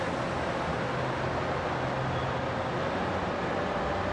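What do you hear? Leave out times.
JR Shikoku 2700 series diesel express train pulling away under power.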